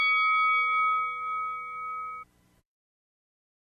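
A metal bell rings out after three quick strikes, several tones fading slowly together, then cuts off suddenly about two and a half seconds in.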